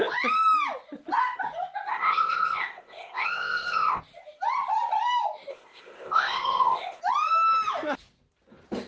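High-pitched shrieking and laughter from people being squirted with water pistols, about one rising-and-falling shriek a second, with a short break midway and quick chatter at the end.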